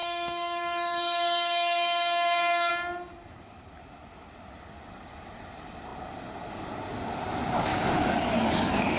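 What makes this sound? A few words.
train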